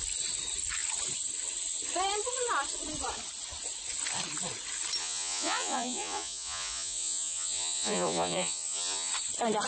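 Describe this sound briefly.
A steady, high-pitched insect drone, with people's voices talking briefly now and then.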